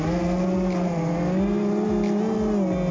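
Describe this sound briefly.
FPV quadcopter's motors and propellers whining in flight.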